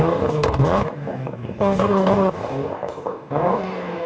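Ford Mustang engine revving in repeated blips, each a quick rise in pitch, with steadier stretches between. It cuts off suddenly near the end.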